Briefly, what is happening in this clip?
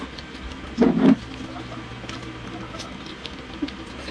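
Small clicks and scrapes of plastic forks in paper spaghetti boxes, along with chewing and table-top handling sounds from children eating.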